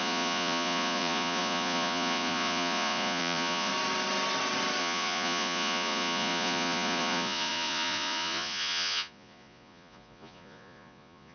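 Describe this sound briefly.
Two Makita 18V cordless hammer driver-drills (BHP458 and BHP459) drilling together into a concrete block, with steady motor whines over the grinding of the masonry bits.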